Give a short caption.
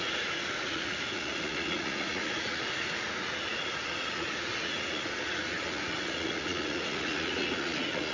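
DB Class 232 'Ludmilla' diesel-electric locomotive passing at speed.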